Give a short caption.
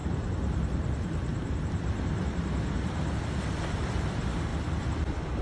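Steady low outdoor rumble with no firework bangs, a lull between fireworks bursts.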